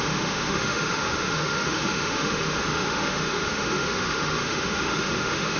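Chevrolet Tornado Max Cab's four-cylinder petrol engine idling steadily, heard with the hood open, with a faint steady high whine over it.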